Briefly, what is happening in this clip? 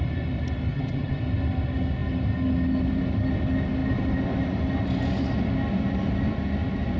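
Duewag BR628 diesel multiple unit's engine running steadily.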